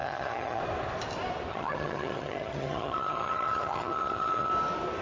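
Busy sports-hall ambience: voices, shouts and calls carrying across several karate competition mats in a large echoing hall. A long steady high tone sounds over the last two seconds.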